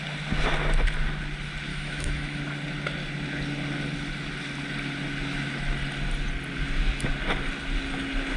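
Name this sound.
wind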